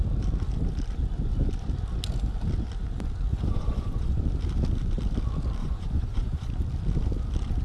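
Wind buffeting the microphone of a handlebar camera on a Trek 5500 carbon road bike riding at about 14 mph along a concrete path. It makes a steady low rumble, mixed with the roll of the tyres, and a couple of faint clicks.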